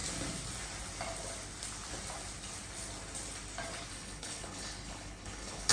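Egg sizzling in a frying pan over a gas burner, with the soft scrape and tick of chopsticks pushing it around the pan. A single sharp knock near the end.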